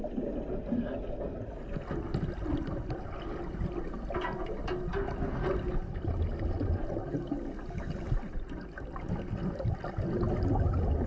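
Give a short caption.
Underwater water movement and bubbling picked up by a submerged camera: a muffled, continuous low churning rumble that swells and fades, with a few faint clicks.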